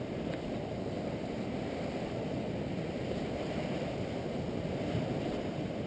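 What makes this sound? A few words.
wind and waves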